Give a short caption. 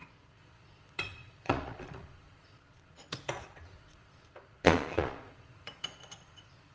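Pots and dishes clinking and knocking.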